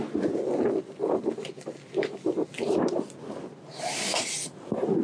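Cotton gloves being pulled on, with soft rustles and small taps, then about four seconds in a brief scraping hiss as a cardboard archive box slides off a shelf.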